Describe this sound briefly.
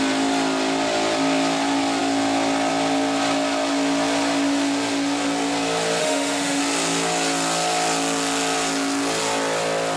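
Modified gas pulling truck's engine at full throttle, hauling a weight-transfer sled.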